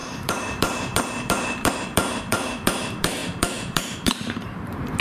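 Hammer striking a steel pin punch in steady blows, about three a second, driving the old bushing out of a lawn tractor's front wheel hub. The blows stop about four seconds in, and a short clatter follows near the end.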